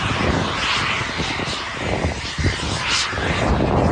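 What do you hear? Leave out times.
Turbine-powered BVM BDX radio-control model jet flying fast passes overhead.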